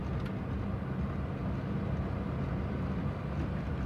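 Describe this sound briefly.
Inside a Jaguar police car driving at medium speed through town: steady engine and road rumble in the cabin, with the engine's pitch slowly rising and falling as the car speeds up and eases off.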